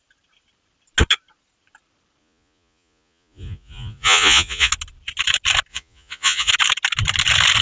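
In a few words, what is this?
plastic packaging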